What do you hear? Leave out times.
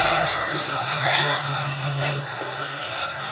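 An ATR 72-600's Pratt & Whitney PW127 turboprop engines and propellers, heard as the airliner rolls along the runway just after landing.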